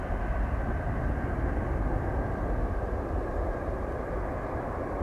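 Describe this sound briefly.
An airplane's engines heard as it moves away: a steady rush of engine noise that slowly fades, with a few faint tones drifting down in pitch.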